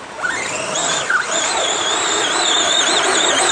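Scale RC crawler truck's electric motor and drivetrain whining, starting about half a second in, the pitch wavering up and down as the throttle is worked.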